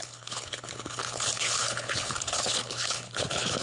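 White protective wrapping being pulled off trading cards and crumpled by hand, crinkling and rustling in an irregular run of crackles that is densest in the middle. A steady low hum sits underneath.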